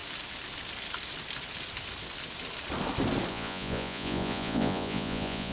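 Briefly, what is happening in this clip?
Steady rain with two rolls of thunder.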